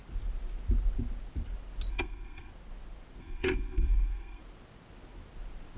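Scattered clicks, knocks and low thuds of an angler moving on a boat deck and handling a landing net. The loudest is a sharp knock, then a heavy thud a little under three and a half seconds in, as he drops to his knees with the net.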